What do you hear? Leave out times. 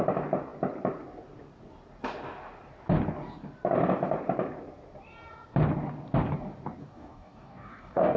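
Fireworks going off.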